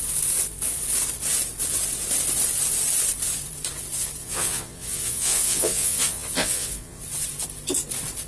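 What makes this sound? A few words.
plastic wrap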